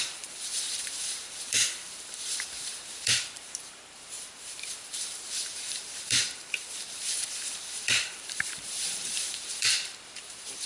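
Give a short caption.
Axe chopping into the trunk of a standing conifer.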